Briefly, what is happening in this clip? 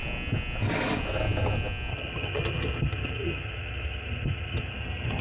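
Light clicks and taps of small metal lock parts being handled.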